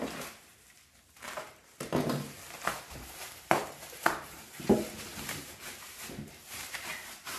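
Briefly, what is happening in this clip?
Bubble wrap and plastic packing being pulled and crinkled by hand in irregular rustles and crackles.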